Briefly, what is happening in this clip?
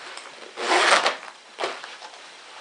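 Side leg zipper of Crye Precision Gen 1 combat pants being run along its track.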